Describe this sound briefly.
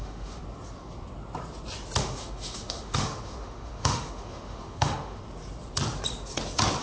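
A basketball bouncing on a concrete court.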